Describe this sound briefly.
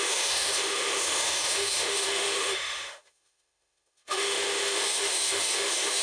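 Wood lathe running with a steady hum while the spinning wood is rubbed and scraped by hand.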